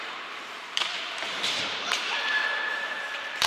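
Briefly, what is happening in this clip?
Ice hockey play in a rink: four sharp knocks of sticks and puck against the ice and boards.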